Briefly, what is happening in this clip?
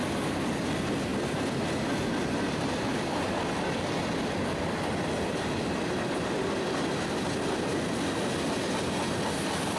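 Freight cars of a long mixed train rolling past close by, with a steady, loud noise of steel wheels running on the rails.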